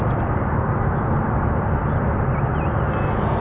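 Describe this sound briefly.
Steady rushing background noise with a low hum.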